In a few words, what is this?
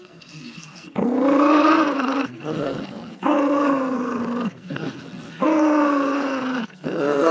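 dog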